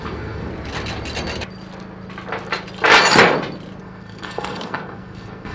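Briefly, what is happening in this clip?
Sound of tanks being chained down on rail flatcars: an engine running steadily under metal clanks and chain rattles.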